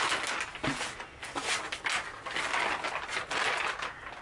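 Plastic mailer bag crinkling and rustling as it is opened and handled. The rustling is dense for about the first second, then comes in separate short crackles.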